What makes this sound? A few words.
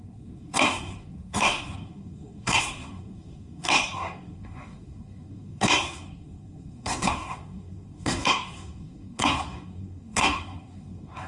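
knife chopping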